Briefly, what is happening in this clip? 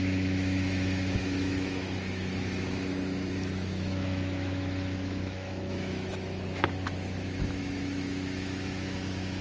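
An engine running steadily, a low, even hum that holds the same pitch throughout.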